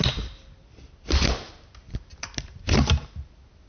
Sound effects > Objects / House appliances
250726 - Vacuum cleaner - Philips PowerPro 7000 series - handle and tube sound
7000, aspirateur, FR-AV2, Hypercardioid, Powerpro-7000-series, Sennheiser, Single-mic-mono, Vacum, vacuum-cleaner